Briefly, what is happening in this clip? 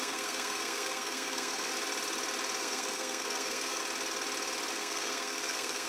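8 mm film projector running: a steady mechanical whir and chatter from the film being pulled through the gate.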